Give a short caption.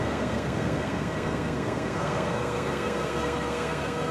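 Steady jet-aircraft noise on an airport apron: a constant roar with several high, steady whines, typical of an airliner's auxiliary power unit or engines running nearby.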